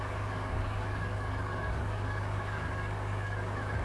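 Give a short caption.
Fishing boat's engine running steadily while the boat is underway, heard from inside the wheelhouse as a constant low hum.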